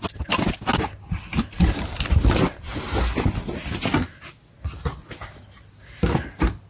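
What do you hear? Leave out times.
A corrugated cardboard monitor box being opened by hand: flaps pulled apart and handled, giving irregular taps, scrapes and rustles of cardboard.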